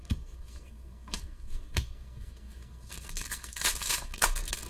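A few light clicks of trading cards being handled, then a foil trading-card pack wrapper being torn open and crinkled by hand for about a second and a half near the end.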